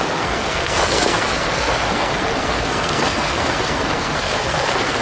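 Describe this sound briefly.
Shallow river water running over a gravel riffle, a steady rush with a few brief louder moments.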